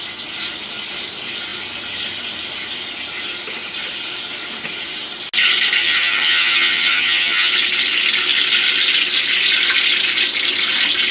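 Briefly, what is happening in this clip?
Water running steadily, as from a tap.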